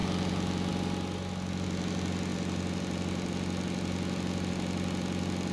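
Steady low electrical hum with a faint buzz from the powered HVAC training board running in heat mode, its contactors, relays and fan energized. It holds steady throughout.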